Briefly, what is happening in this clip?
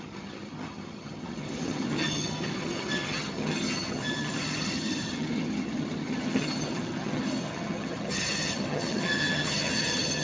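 Freight train rolling past, mostly tank cars and covered hoppers: steel wheels squeal high and repeatedly over the rumble of the cars.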